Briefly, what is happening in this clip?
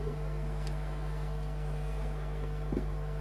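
Steady electrical mains hum picked up by the open microphone and sound system.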